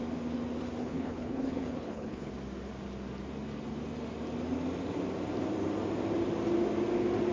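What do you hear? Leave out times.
Twin outboard motors running at low speed.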